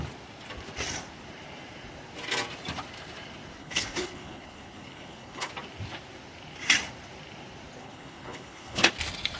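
A square-mouthed shovel scooping loose soil from a trailer bed, with a short scrape or scuff every second or two as the blade digs in and the load is tipped off.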